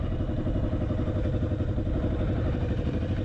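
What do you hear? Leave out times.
Dirt bike engine running steadily at low revs, a fast even putter, as the bike rolls slowly across a dirt lot.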